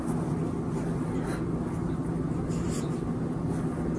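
Pencil sketching on sketchbook paper: faint, short scratching strokes, over a steady low hum.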